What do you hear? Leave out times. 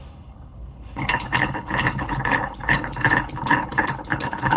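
Ice cubes clinking and crackling in a tall glass as liquid is poured over them, in spells.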